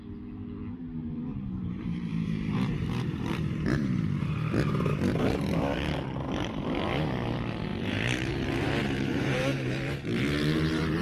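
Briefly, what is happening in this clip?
Dirt bike engines revving as riders cross the sand, the pitch climbing and dropping again and again with the throttle.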